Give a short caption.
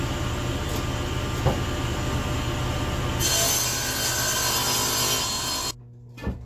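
Electric shop saws cutting plywood. A saw motor runs steadily.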